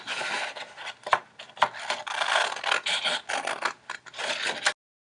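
Scissors cutting through a sheet of black paper: a continuous scratchy rustle of the blades slicing along a traced line, with a few sharp clicks as the blades close. The sound cuts off suddenly near the end.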